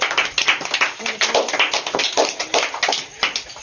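A small group clapping: scattered, irregular hand claps kept up throughout, with faint voices underneath.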